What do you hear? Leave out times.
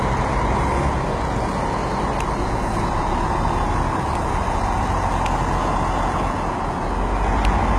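Road traffic noise: vehicle engines running in a continuous din.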